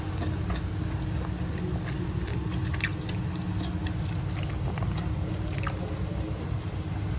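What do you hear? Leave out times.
Close-miked eating by hand: fingers pressing and gathering rice and duck meat on a paper food wrap, with soft chewing, heard as scattered small clicks and crackles. A steady low hum runs underneath.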